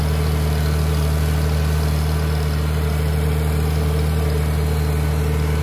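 Gasoline engine of a Farmall tractor running steadily under load in direct drive, heard from the driver's seat, with an even low drone that holds one pitch.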